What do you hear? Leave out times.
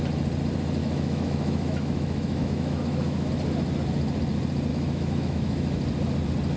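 Inside a diesel railcar running at steady speed: a constant low engine drone mixed with the rumble of the running gear on the track.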